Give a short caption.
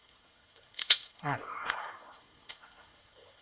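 A small knife cutting pieces off a hard guava, making a few sharp, crisp snicks.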